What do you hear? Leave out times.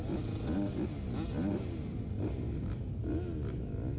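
Motocross bikes racing, engines revving hard with the pitch rising and falling quickly as they shift and throttle on and off, over a constant low rumble heard from a rider's helmet camera.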